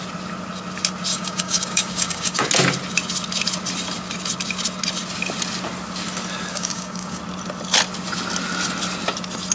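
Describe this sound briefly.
Scattered metallic clicks and clinks as the threaded nuts and caps of a fuel-injector puller tool are turned and loosened by hand on the engine.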